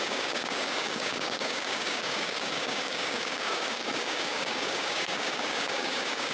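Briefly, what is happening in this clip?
Steady rain falling, an even hiss with scattered sharper drop sounds.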